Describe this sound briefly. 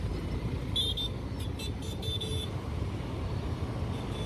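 Steady running noise of a motorcycle ride on a highway, the Royal Enfield 350's single-cylinder engine under the rush of road and wind. Vehicle horns toot briefly several times.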